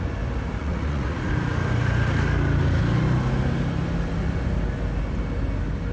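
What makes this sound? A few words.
engine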